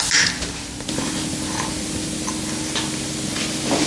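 A single sharp click as the wire balancing toy is set down on a plastic bottle cap, then a faint, steady low hum with a few faint ticks while the toy rocks.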